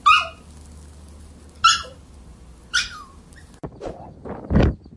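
Small puppy giving three short, high-pitched yaps over about three seconds. Near the end, gusts of wind buffet the microphone.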